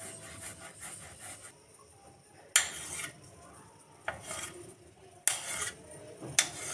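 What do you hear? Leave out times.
Hands rubbing and rolling a log of dough on a steel plate.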